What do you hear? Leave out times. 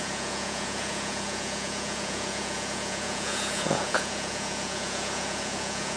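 Suzuki Swift's engine running steadily, heard from inside the cabin as an even hum.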